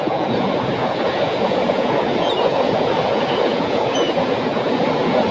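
Ocean surf breaking and washing up a sandy beach: a steady rushing noise, with a few faint high chirps over it.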